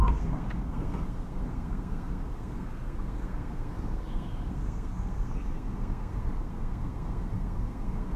Bells in The Walled Garden, Ledbury, Herefordshire, UK - In the Walled Garden
MixPre 6 II with 2 Sennheiser MKH 8020s. The microphones are in a 180 degree configuration and placed on the floor to maximise reflected sound capture.